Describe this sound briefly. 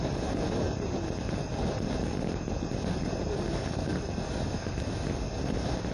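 Consumer firework fountain burning steadily, a continuous hiss packed with fast, dense crackling from its spark spray.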